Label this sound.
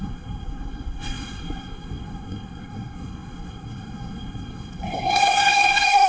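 steam whistle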